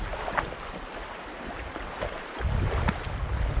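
Fast river current rushing and lapping around a wading angler, with wind rumbling on the microphone from about two and a half seconds in.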